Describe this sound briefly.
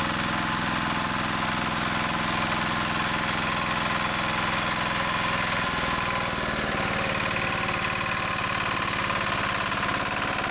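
Two-wheel hand tractor's single-cylinder diesel engine running steadily under load as it churns through a flooded rice paddy.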